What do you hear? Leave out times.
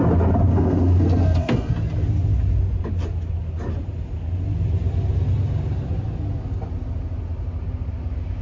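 Pickup truck with a front snow plow running, its engine a steady low rumble as it pushes snow.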